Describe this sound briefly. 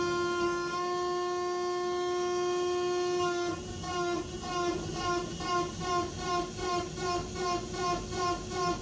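PrintNC CNC router's axis drive motors whining through high-speed rapid moves.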